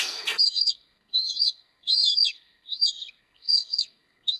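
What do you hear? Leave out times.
Animal calls in three separate stretches: first a run of short calls that rise and fall in pitch.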